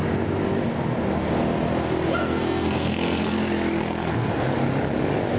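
Street traffic noise with motorcycle engines running, a steady, fairly loud din with engine hum low down.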